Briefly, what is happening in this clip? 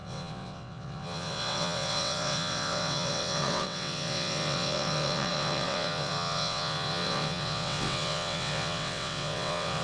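Benchtop scroll saw running, with a steady motor hum throughout.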